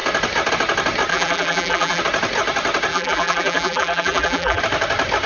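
Ford 6.0L Power Stroke V8 diesel cranking over on the starter without firing, with a fast, steady chugging rhythm. The crank does not sound right because cylinder 8 has no compression, which the mechanic suspects is a cracked piston.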